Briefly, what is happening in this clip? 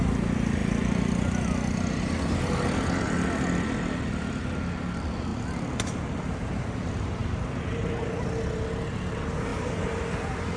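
Street traffic: cars and other vehicles running steadily.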